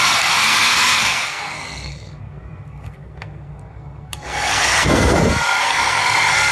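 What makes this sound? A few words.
hair dryer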